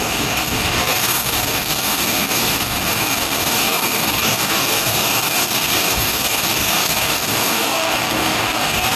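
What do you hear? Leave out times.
Sawmill saw cutting through mahogany wood: a steady, high-pitched hissing whine.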